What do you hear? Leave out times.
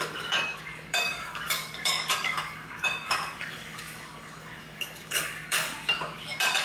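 Cutlery clinking and scraping against bowls and dishes as people eat, in many irregular sharp clinks, over a faint steady hum.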